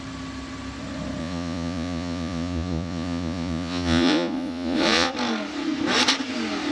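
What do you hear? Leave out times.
Audi R8's 5.2-litre V10 with a Fi valvetronic cat-back exhaust and catless downpipes, valves closed, free-revving at a standstill. It idles steadily.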